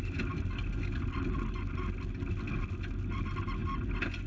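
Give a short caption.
Fiat Palio rally car's engine running hard on a gravel stage, heard from inside the cabin, with tyre and gravel noise and scattered sharp knocks from stones and rattles.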